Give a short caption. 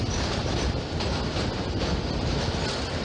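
Passenger train running on the line, heard from inside a carriage near an open door: a steady rumble and rush with wheels clattering over the rail joints.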